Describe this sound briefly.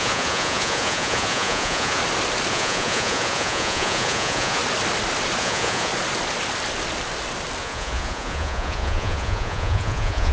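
Hot-spring water pouring off a rock ledge and spattering on rocks, a dense steady hiss like heavy rain.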